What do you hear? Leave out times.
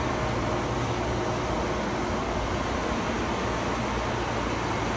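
Amtrak ACS-64 electric locomotive standing at the platform, its cooling blowers and fans running steadily with a low hum under rushing air.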